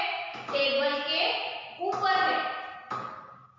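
Speech only: a woman talking in short phrases with brief pauses.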